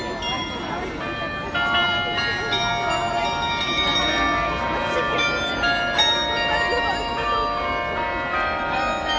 Prague, Czech Republic - zvonkohra / carillon
carillon during a ceremonial switching on of the christmas tree / zvonkohra počas slávnostného rozsvietenia vianočného stromu
26 November 2014, ~16:00